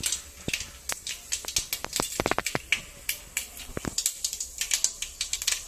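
Mustard seeds popping and crackling in hot sesame oil in a steel pot: sharp, irregular pops several times a second, with a thicker run of them about two seconds in.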